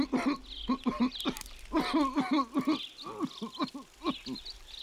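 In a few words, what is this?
cough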